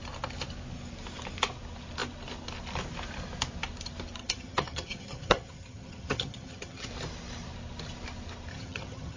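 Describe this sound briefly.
Small irregular clicks and ticks of a Torx screwdriver and tiny screws as the T6 screws are worked out of a unibody Mac Mini's cooling fan, with a low steady hum beneath.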